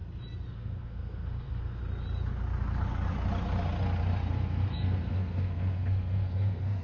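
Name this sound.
vehicle engine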